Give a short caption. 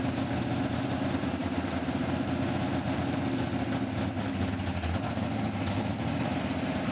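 Dodge Coronet 500's Hemi V8 with dual four-barrel carburettors running loudly, mostly at idle, with a few revs now and then.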